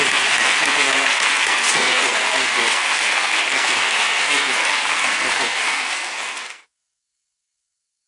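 Audience applause in an auditorium, steady clapping with voices under it, fading out and ending in silence about six and a half seconds in.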